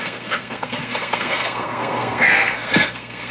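Rustling with small clicks and knocks, as things are rummaged out of a pack, and a brief voice sound a little after two and a half seconds in.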